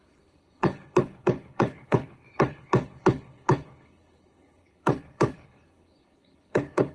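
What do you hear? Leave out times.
Hammer striking the timber wall frame.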